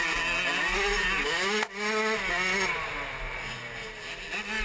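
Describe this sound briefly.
Suzuki RM85 two-stroke motocross engine at race pace, revving up and falling back over and over through throttle and gear changes.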